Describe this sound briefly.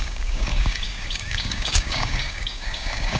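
Close handling noise of a freshly landed bass being grabbed and held.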